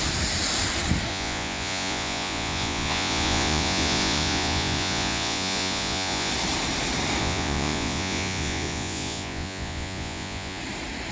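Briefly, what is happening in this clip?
Ocean surf breaking and washing over shoreline boulders: a continuous rushing that swells and eases with each wave.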